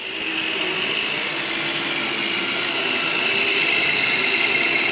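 Rotary hammer drilling a hole into a concrete floor for an anchor bolt. A steady drilling noise that comes in at the start and builds a little over the first second.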